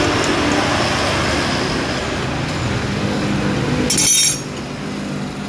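Metal hand tools clinking together once, briefly, about four seconds in, over a steady background rumble.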